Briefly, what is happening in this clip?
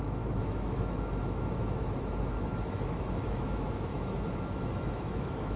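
Steady jet airliner cabin noise in flight: engine and airflow rumble with a faint steady whine on top, unchanging throughout.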